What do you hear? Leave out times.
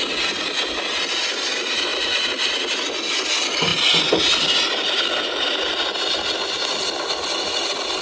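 Hurricane-force wind and driving rain.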